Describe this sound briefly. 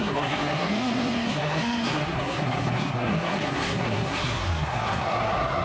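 Drift car's engine revving up and down hard while its rear tyres squeal through a sideways slide, heard from inside the cabin.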